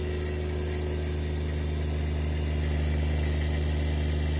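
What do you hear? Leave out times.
Straight-piped Detroit Diesel Series 60 turbo-diesel inline-six in an old Freightliner yard truck, heard from the cab with the stack ending just above the door.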